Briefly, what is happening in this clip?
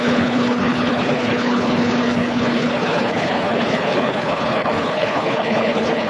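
Volvo D13 12.8-litre diesel in a day cab tractor running as the truck drives around, its engine note rising and falling several times as it accelerates and slows.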